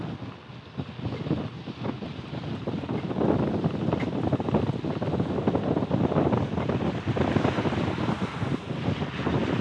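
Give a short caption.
Wind buffeting the microphone in uneven gusts.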